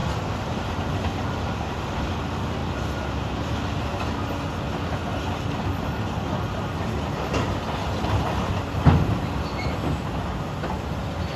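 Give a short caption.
Heavy diesel engines of Caterpillar 395 excavators and a haul truck running steadily under load, with scattered knocks of rock and steel as the buckets dig and dump.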